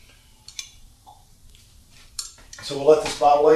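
A quiet stretch of room tone with a few faint sharp clicks, then a man speaking from about three seconds in.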